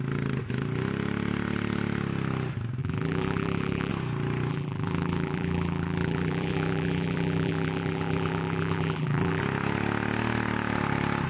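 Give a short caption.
ATV engine running under load while towing a round hay bale on a chain. The engine note repeatedly dips and climbs again as the throttle is eased off and opened.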